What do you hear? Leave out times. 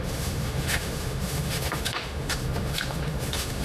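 Close-miked chewing and wet mouth sounds of a person eating braised pork chunks: small smacks and clicks scattered throughout over a steady low hum.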